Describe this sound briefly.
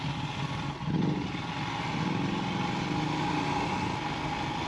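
Motorcycle engines idling.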